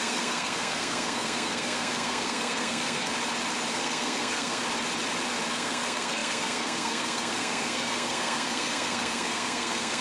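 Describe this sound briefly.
Loud, steady hiss with a constant hum and a fainter higher steady tone, and no speech: recording noise from an old, poor-quality sermon recording.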